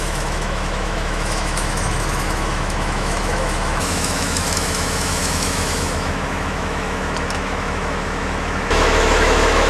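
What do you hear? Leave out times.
A fire engine's diesel engine idling steadily.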